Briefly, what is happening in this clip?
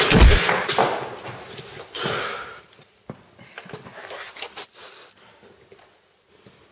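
Four heavy thuds, each a sharp hard impact. Rough scuffling noise runs around the later ones.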